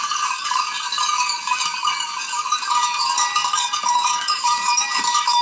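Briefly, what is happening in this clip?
Bells on a herd of goats jingling and clanking without pause as the goats move about, many small bells ringing over one another.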